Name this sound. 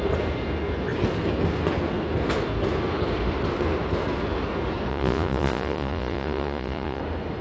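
fireworks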